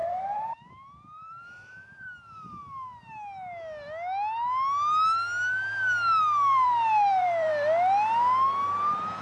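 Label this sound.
siren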